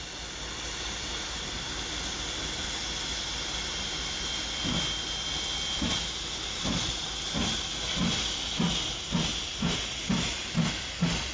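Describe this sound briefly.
Narrow-gauge steam locomotive pulling away from a standstill. First comes a steady hiss of steam.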